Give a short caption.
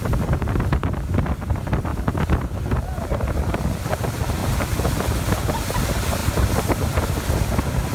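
Wind buffeting the microphone over a motorboat's outboard engine running at speed and the rush of the churning wake.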